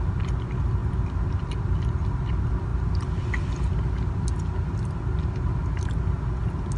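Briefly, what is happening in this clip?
A person chewing a frosted Pop-Tart toaster pastry close to the microphone, with scattered small crunchy clicks from the mouth. Underneath runs the steady low rumble of a car cabin.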